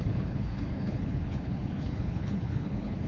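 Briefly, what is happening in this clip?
Steady low rumble of engine and airflow noise inside the cabin of an Airbus A330-300 airliner on its descent to land.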